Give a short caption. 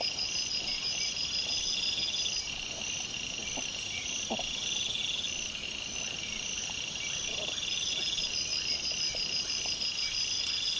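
Night-time chorus of singing insects.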